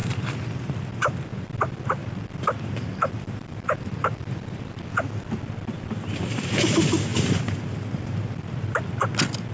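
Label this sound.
bird chick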